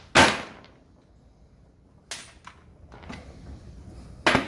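Sharp metal clanks and knocks from handling the steel housing and clamp band of an air brake chamber being taken apart. Two come close together at the start, a lighter one falls a little before halfway, and a ringing clank comes near the end.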